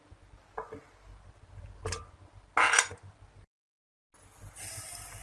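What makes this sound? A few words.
spoon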